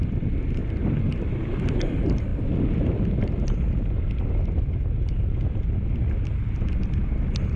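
Wind buffeting the microphone on a moving motorcycle in the rain: a loud, steady low rumble that covers the bike's engine and tyres, with scattered light ticks.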